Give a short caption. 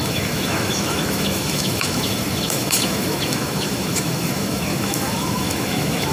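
Steady outdoor background noise with a few sharp clicks.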